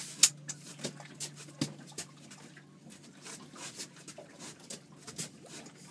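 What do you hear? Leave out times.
Irregular clicks and knocks of fishing rod, reel and landing net being handled on a boat while a king salmon is brought to the net.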